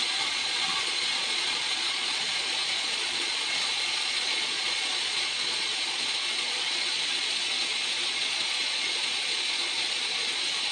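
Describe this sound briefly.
Large band saw mill running and sawing log slabs: a steady high-pitched hiss and whine with no let-up.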